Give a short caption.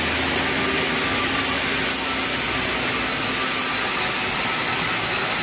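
Sawmill band saw running and cutting red meranti timber: a loud, steady noise of blade and drive.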